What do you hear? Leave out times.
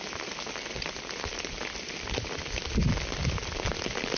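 Steady rain falling on a surface, an even hiss dotted with many separate drop ticks.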